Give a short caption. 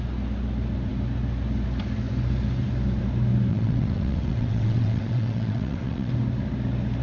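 Motorboat engine running steadily with a deep, even hum.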